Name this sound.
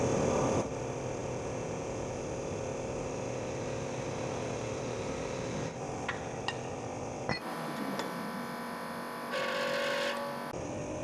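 workshop hum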